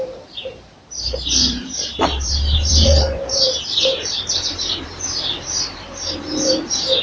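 Small birds chirping in quick succession, many short high chirps a second, faint. A low rumble and a single click come in about one and a half to two and a half seconds in.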